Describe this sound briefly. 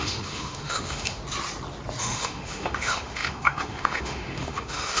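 Boston terrier biting and chewing watermelon flesh: faint, irregular small crunches.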